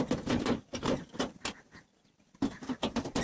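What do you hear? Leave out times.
Empty tinplate mustard oil tins and flattened tin sheet being handled: irregular knocks, clanks and light rattles of thin sheet metal.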